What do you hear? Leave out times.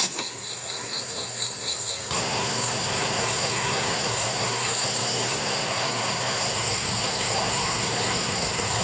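Insects buzzing steadily at a high pitch over the rush of river water.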